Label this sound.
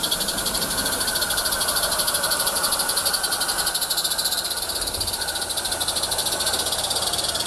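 steam locomotive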